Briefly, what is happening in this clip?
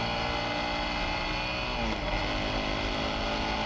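Suzuki V-Strom 650's V-twin engine under way through a series of bends.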